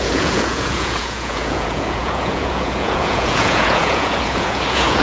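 Surf washing up on the beach, with wind rumbling on the microphone.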